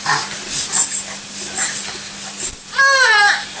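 Baby giving a short, loud cry that falls in pitch, about three seconds in, after a couple of faint small noises.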